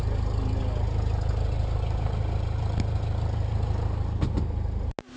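2003 Cessna 172SP's four-cylinder Lycoming IO-360 engine and propeller idling steadily below 1,000 RPM, heard inside the cabin. A couple of faint clicks come near the end, then the engine sound cuts off abruptly about four and a half seconds in, leaving a steady low hum.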